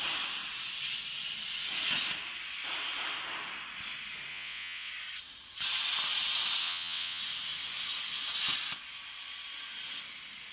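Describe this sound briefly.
CNC plasma cutter torch cutting metal plate: the plasma arc gives a loud, high-pitched hiss. The hiss cuts in and out abruptly several times as the torch finishes one cut and starts the next, with a quieter hiss in between.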